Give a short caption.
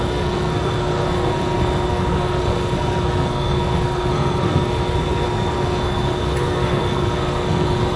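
A steady mechanical drone with a few held tones, broken by three brief sudden dropouts.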